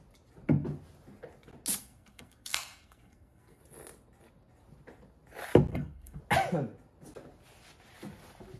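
Aluminium Diet Coke can opened: a sharp crack of the tab about two seconds in, then a short fizzing hiss. Near six seconds, a loud low thud and a short voice-like sound.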